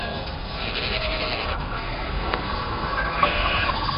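Sheep bleating in the background, a couple of faint bleats, one about a second in and another near the end.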